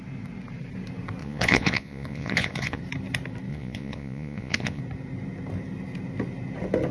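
Knocks, scrapes and rustles as a phone is handled and propped up on a kitchen counter, the sharpest a few knocks about one and a half seconds in, over a steady low hum.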